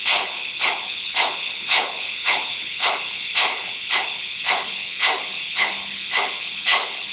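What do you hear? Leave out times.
Model steam locomotive's simulated exhaust.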